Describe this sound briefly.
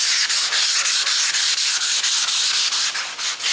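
Sandpaper on a flexible hand sanding block rubbing over the primered body panel of a 1969 Chevy Chevelle, a hissing scrape in quick, even back-and-forth strokes that starts abruptly. This is block sanding the primer smooth, here along the panel edges, to get the car ready for paint.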